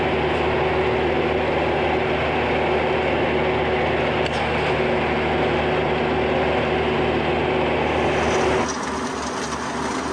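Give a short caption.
Tractor engine running steadily under load while driving a RhinoAg TS10 ten-foot flex-wing rotary cutter through tall weeds.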